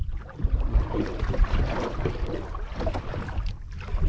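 Wind buffeting the microphone, a gusty low rumble, over water lapping against the hull of a small outrigger boat at sea.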